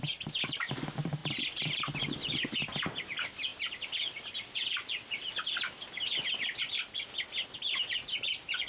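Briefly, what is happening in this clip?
A flock of young layer chickens peeping in many rapid, high-pitched chirps.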